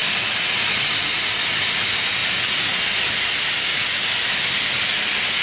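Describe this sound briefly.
Battery-powered toy trains running on plastic track: a steady whirring hiss of small motors and gears, with the wheels and couplings rattling.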